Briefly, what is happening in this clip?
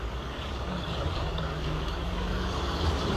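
Diesel site machinery running: a tipper truck dumping a load of dark gravel.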